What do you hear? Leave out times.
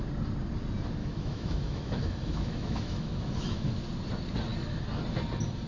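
Indian Railways express train running at speed, heard from an open coach doorway: a loud, steady rumble of wheels on the rails with repeated short clacks.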